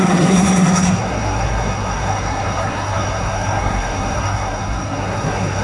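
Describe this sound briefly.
Metal lathe running as its tool bit turns a steel pinion blank: a steady machine hum from the motor and spindle.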